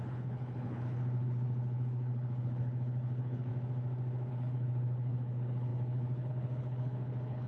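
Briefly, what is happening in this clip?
Class 55 Deltic locomotive's twin Napier Deltic two-stroke diesel engines running steadily with a deep, even hum and no change in revs.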